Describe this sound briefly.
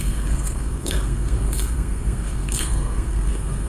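Close-miked eating sounds of a person eating with her fingers: wet chewing and lip smacks, with scattered sharp mouth clicks.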